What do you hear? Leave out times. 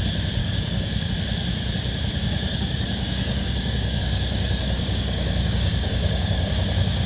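A steady chorus of cicadas calling at night, made up of several unbroken high-pitched tones.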